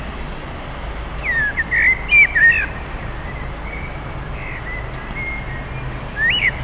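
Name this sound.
bird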